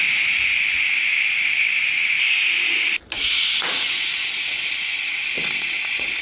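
TIG welding arc from an EWM Picotig 200 DC set to about 40 to 42 amps, a steady hiss while a lambda-sensor fitting is welded onto an exhaust bend. The arc strikes with a sharp click at the start, breaks off briefly about three seconds in, and is struck again.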